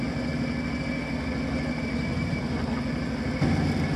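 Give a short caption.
Automatic ATV engine running steadily under way on a dirt trail, heard close up from the handlebars.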